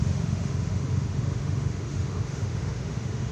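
Steady low rumbling background noise, even throughout with no distinct events, of the kind left by passing traffic or wind on the microphone.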